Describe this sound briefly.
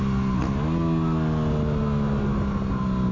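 Yamaha WR250 supermoto's single-cylinder four-stroke engine under way. It holds a steady note.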